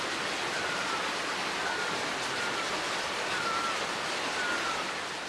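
Steady rushing of a mountain stream, fading out near the end, with a faint short falling whistle repeating about once a second.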